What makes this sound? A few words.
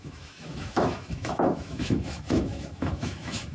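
footsteps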